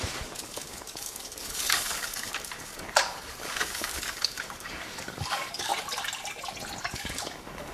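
Rinse water streaming and splashing back into a plastic bucket as a mesh strainer bag of pea seeds is lifted out, with a few sharp knocks about two and a half seconds in.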